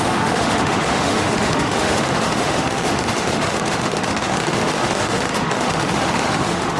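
Fireworks barrage: many shells and crackling stars bursting in rapid succession, the bangs and crackles overlapping into one continuous din.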